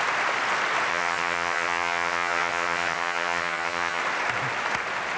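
Audience applauding, a steady dense clapping that holds at an even level throughout.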